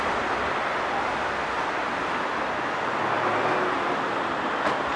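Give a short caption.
City street traffic noise: vehicles running and passing.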